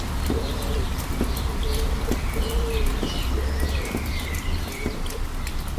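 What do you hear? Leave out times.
Rain dripping and pattering close by, many small sharp drops, over a steady low rumble.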